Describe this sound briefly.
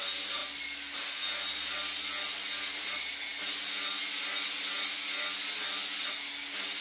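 Angle grinder running against a hardened steel hammer head, grinding the surface clean all round: a steady motor whine under the hiss of the disc on steel.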